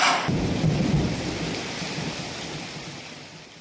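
A thunderclap: a sharp crack, then a low rumble that slowly fades out over about three seconds.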